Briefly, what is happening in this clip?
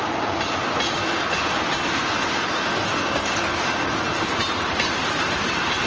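Freight train of tank cars rolling steadily past at close range, wheels clicking over the rail joints under a continuous rolling noise.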